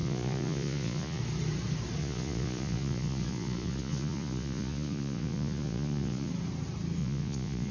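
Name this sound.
engine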